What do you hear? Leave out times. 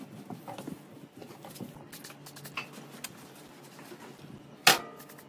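Cloth rubbing and wiping over a stainless steel stove top, with faint scattered clicks.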